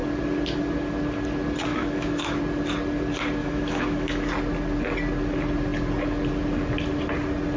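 A person biting and chewing food, with scattered small clicks and taps throughout over a steady faint hum.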